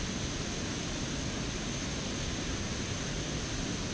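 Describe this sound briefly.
Steady rushing wind noise on the microphone.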